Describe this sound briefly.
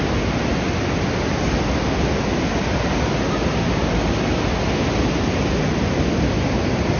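Ocean surf breaking on a sandy beach: a steady rushing noise without separate crashes standing out.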